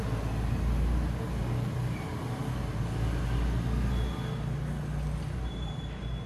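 A steady low rumble in the background. Over it, the soft scraping of a silicone spatula folding thick cake batter in a stainless steel bowl.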